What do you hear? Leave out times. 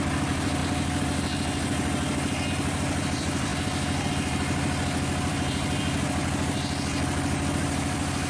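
Vertical band sawmill running steadily, its band blade sawing lengthwise through a log over the constant hum of the mill's drive.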